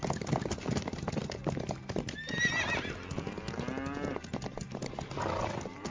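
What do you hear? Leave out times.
A stampeding herd: many hooves drumming rapidly and without a break.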